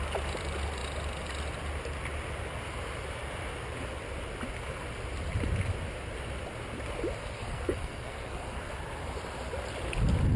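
Shallow river water running steadily, with a few faint clicks. About a second before the end, wind starts buffeting the microphone with a loud low rumble.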